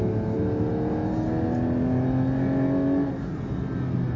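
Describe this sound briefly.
Porsche 911 GT3 (992)'s naturally aspirated flat-six on its stock exhaust, heard from inside the cabin while accelerating. It pulls in four long runs, each climbing steadily in pitch before dropping away.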